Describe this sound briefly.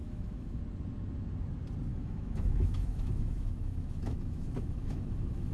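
Steady low engine and road rumble from inside a moving bus in slow city traffic.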